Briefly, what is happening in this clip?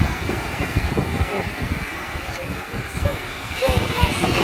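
Wind buffeting the microphone over the steady wash of ocean surf.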